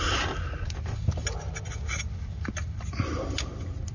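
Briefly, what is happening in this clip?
Light clicks, scrapes and rubbing as a fuel injector and its small plastic parts are handled and pushed into place in the engine's cylinder head.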